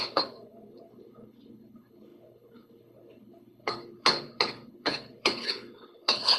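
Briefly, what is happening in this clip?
Spatula scraping and knocking against a nonstick frying pan while stir-frying fried rice, in bunches of short, sharp scrapes, over a steady low hum.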